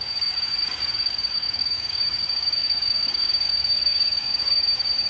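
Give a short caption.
Pt47 steam locomotive and its passenger train.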